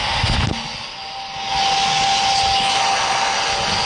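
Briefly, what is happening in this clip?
Hand-held hair dryer blowing steadily with a thin motor whine, drying a wet Pekingese puppy's coat.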